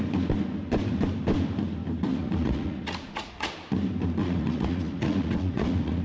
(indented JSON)
{
  "title": "Feltre (Belluno) Italy",
  "date": "2010-08-16 23:01:00",
  "description": "Palio di Feltre (7 agosto 2010): tamburi e rullanti accompagnano gli sbandieratori delle contrade.",
  "latitude": "46.02",
  "longitude": "11.91",
  "timezone": "Europe/Berlin"
}